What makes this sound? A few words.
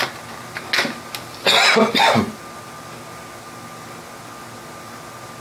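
cough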